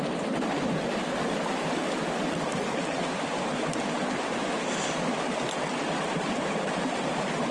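A small creek running steadily over rocks, an even rushing hiss, with a couple of faint ticks near the middle.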